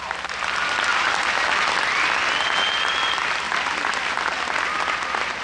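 Arena audience applauding and cheering, the clapping swelling about half a second in, with one rising, whistling tone over it about halfway through.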